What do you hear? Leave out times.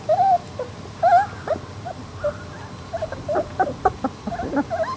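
Labrador retriever puppies whimpering and squeaking.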